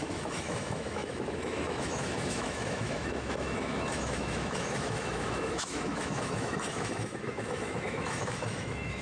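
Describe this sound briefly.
Diesel passenger locomotive (EMD F59PHI) running with a steady engine hum.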